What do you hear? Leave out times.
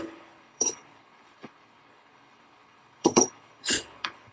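Metal clinks and rattles from a soldering iron being set into its coiled wire stand and lifted back out.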